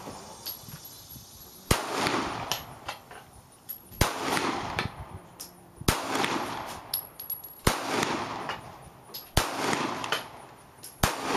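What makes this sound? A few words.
pistol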